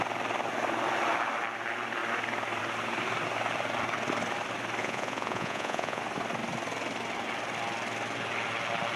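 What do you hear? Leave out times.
Sikorsky S-76 helicopter running at full power as it hovers low and moves away, with a steady rotor and turbine drone that slowly fades.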